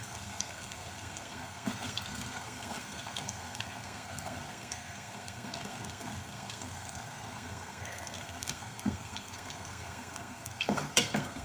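Raw nendran banana slices frying in hot oil in an aluminium pot: a faint, steady sizzle with small crackles. About ten and a half seconds in, a slotted spatula starts stirring the slices, with louder clinks and scrapes against the pot.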